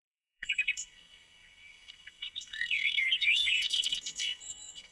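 Songbirds singing, beginning about half a second in: quick chirps, then whistled notes that swoop up and down, busiest around the middle.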